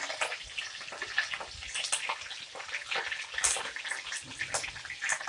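Curry leaves sizzling in hot coconut oil in a steel wok: a steady crackle with many irregular sharp pops.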